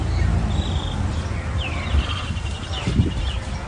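Small birds chirping, with short rapid trills and a few downward-sweeping calls, over a steady low outdoor rumble, with a brief low thump about three seconds in.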